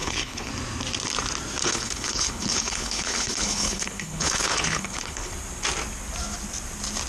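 Clear plastic packaging crinkling as a pair of blackout curtains is handled and slid out of its bag, in many irregular short crackles.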